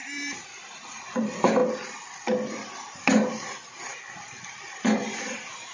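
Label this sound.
spatula on wok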